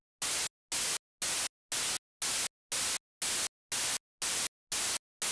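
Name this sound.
static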